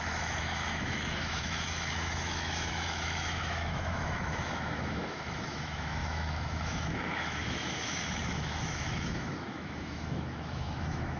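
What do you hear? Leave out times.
A large engine running steadily, with a deep hum, slowly growing fainter as it moves away.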